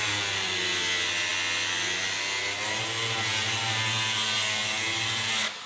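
Angle grinder with a cutting disc running and cutting through a fibreglass deck to rough in window openings. Its motor whine wavers in pitch as the disc bites, then cuts off suddenly about five and a half seconds in.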